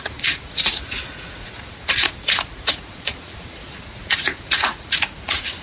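A deck of tarot cards being handled and shuffled: a dozen or so light, sharp card clicks and snaps, irregularly spaced, as a card is drawn from the deck.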